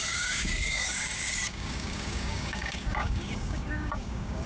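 Chef knife blade ground against the running abrasive belt of an AMK-75 belt sharpener: a loud, steady, high hiss of steel on the belt that stops about one and a half seconds in. After it, the sharpener's motor hum goes on under a few sharp clicks and faint voices.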